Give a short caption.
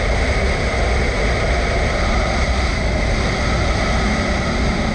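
Motorcycle cruising on a mountain road: steady wind rush over the bike-mounted camera's microphone mixed with the engine and road noise.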